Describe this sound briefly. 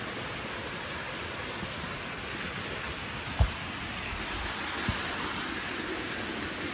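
Steady rush of falling water from a mountain waterfall, with a few sharp taps and brief rustles over it.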